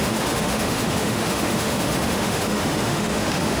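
Soft, steady scratching hiss of a Staedtler Ergosoft colored pencil shading on a coloring-book page.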